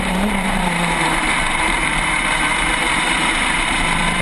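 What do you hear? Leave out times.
Onboard sound of a shifter kart's two-stroke engine at racing speed, running hard through the gears. The pitch holds high and steps at gear changes.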